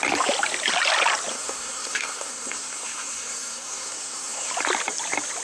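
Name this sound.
fish splashing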